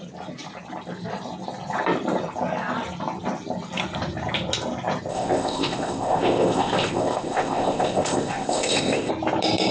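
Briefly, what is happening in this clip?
Steel kitchen utensils clinking: scattered knocks of a spoon and steel dishes.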